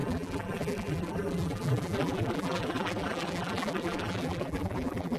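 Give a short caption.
Mercury outboard motor running at speed on a bass boat, with water rushing in the wake and wind buffeting the microphone.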